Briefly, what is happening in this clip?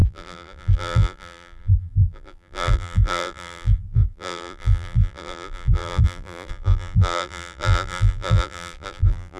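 A fast, pounding heartbeat, each beat a low double thump, under loud, heavy panting breaths.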